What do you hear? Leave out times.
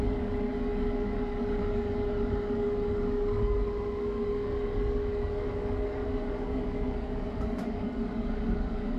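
A passenger train carriage running along the track, heard from inside its small toilet compartment.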